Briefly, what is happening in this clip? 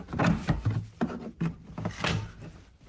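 Plastic trim clips on a 2016 Audi A3's dashboard trim panel popping as the panel is pried loose with a plastic trim tool.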